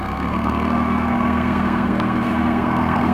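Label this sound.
outboard motor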